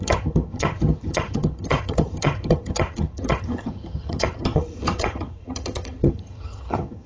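Jack under a 1/6-scale tank hull being let down: a run of sharp clicks, two or three a second, thinning out near the end.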